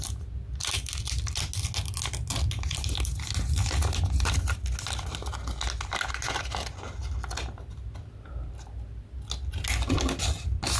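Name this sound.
condom wrapper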